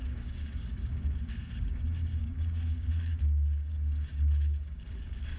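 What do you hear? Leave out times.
Car driving at moderate speed: a steady low rumble of engine and road noise that swells louder and eases off several times, with a hiss of tyres and wind above it.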